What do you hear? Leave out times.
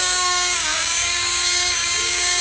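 Traxxas Titan 12T brushed electric motor running on a paper clip that stands in for a broken brush, held down by hand. It gives a steady whine that dips briefly in pitch several times and comes back up.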